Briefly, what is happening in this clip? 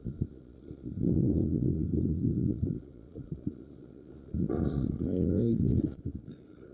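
Handling of a small plastic tackle box as it is opened and a float rig is taken out, heard as rumbly knocks and rustles on a poor camera microphone, with wind rumble.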